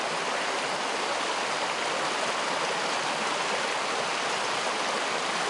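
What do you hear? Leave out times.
Forest stream rushing over rocks, a loud, steady hiss of water.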